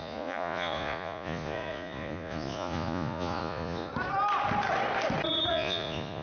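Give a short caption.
Live basketball game sound in an indoor gym: balls bouncing on the court and players' indistinct shouts, echoing in the hall.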